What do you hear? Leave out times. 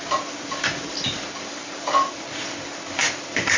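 Metal fork mashing ripe bananas in a plastic bowl: irregular light clicks and taps of the fork against the bowl, about six in all.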